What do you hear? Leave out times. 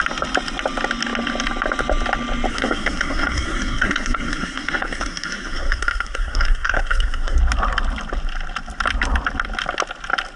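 Underwater sound as heard by a camera submerged while snorkeling: a dense, irregular crackle of sharp clicks over a steady hum of a few tones.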